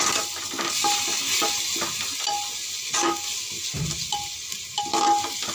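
Metal spatula stirring basmati rice as it fries in ghee in a pressure cooker, with a steady sizzle. The spatula scrapes and clinks against the pot about once or twice a second, each stroke ringing briefly.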